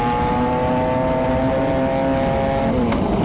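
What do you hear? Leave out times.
Kawasaki Versys 650 parallel-twin motorcycle engine pulling under steady throttle.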